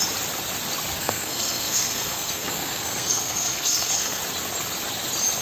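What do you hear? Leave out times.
Outdoor forest ambience: a steady, gentle rush of a small stream, with short high chirps scattered throughout.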